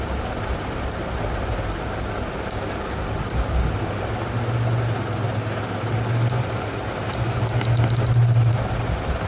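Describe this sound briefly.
Computer mouse clicking now and then over a steady background hum.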